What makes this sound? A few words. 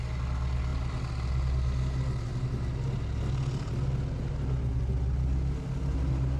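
tank engine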